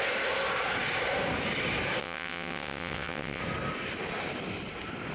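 Twin jet engines of a Lufthansa Airbus A320-family airliner at takeoff thrust during the takeoff roll: a steady roar with a faint hum in it, slowly fading as the jet accelerates away.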